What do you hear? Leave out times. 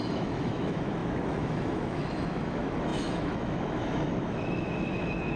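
Alstom R160A-1 subway train running through a station without stopping: a loud, steady rumble of wheels on track, with high, steady wheel squeals that come and go as it passes.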